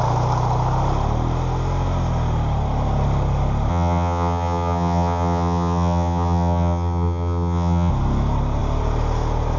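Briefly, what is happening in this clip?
Polaris Sportsman 500 quad's single-cylinder four-stroke engine running under way on a trail, its note rising and falling with the throttle.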